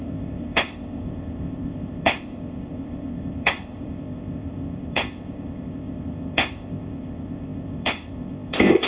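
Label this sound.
metronome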